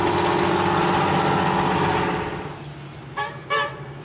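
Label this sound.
rail motor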